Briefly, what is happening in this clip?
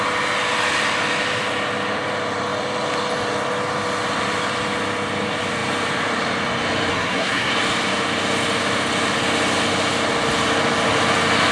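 J.I. Case 2594 tractor's turbocharged six-cylinder diesel engine running steadily under load while pulling a corn planter, a constant drone that grows steadily louder as the tractor approaches.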